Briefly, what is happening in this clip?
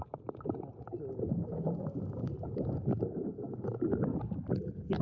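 Muffled water sloshing and gurgling heard through a GoPro held underwater, with scattered knocks and clicks.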